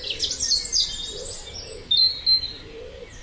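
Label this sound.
birds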